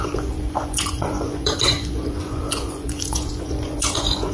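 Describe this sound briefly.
Close-up chewing and mouth smacking as a woman eats forkfuls of white rice and stew, with sharp, irregular clicks scattered throughout and a faint steady hum beneath.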